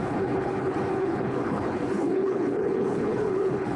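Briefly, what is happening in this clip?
Tram running along the track, heard from the driver's cab: a steady rumble of wheels on rails with a low hum.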